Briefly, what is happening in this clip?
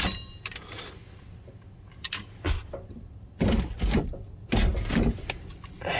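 Keys jangling and the ignition switch clicking as the key is turned on a 1978 Chevrolet C10 with a dead battery: scattered clicks and knocks in the cab, with no starter cranking and no engine.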